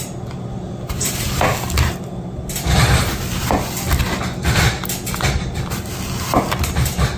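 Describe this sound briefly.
Kitchen knife cutting peeled green plantain into small pieces, the blade knocking on the board beneath with each cut.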